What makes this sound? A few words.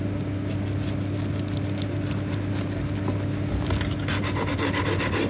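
knife cutting bread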